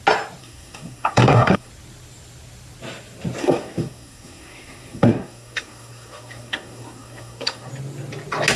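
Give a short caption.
Scattered light clicks and knocks of parts being handled.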